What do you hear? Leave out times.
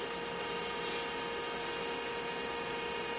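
Wood lathe spinning a bubinga pen blank under a spindle gouge, with a dust collector running: a steady machine hum holding a few even tones, with no breaks.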